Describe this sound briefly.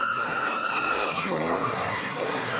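Car tyres squealing in a long, wavering screech as a car slides and drifts through its own tyre smoke.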